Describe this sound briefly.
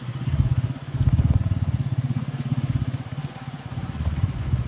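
Motorcycle engine running while under way, a low pulsing note that swells and eases as the throttle changes.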